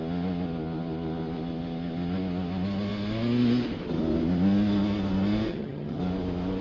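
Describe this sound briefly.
Suzuki LT500R Quadzilla's two-stroke ATV engine under hard throttle on sand dunes, its pitch rising and falling again and again as it revs up, backs off and shifts.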